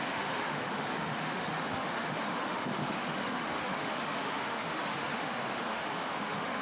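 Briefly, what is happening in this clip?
Steady road traffic noise, with cars and vans passing on the street.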